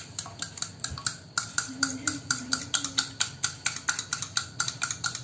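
A metal spoon beating eggs in a bowl, clinking against the bowl in a fast, steady rhythm of about five or six strokes a second.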